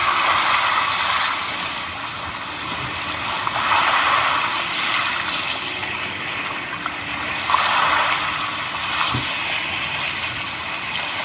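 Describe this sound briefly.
Ocean surf.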